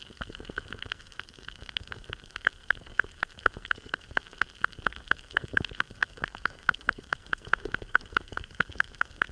underwater life, perruel
homemade hydrophones in a small shallow stream leading to the andelle river in the village of perruel, haute normandie, france